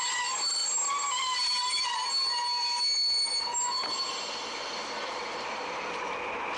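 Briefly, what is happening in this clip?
A mainline diesel locomotive running slowly while shunting.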